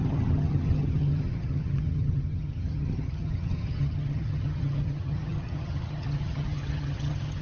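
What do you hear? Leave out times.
Loud low rumble.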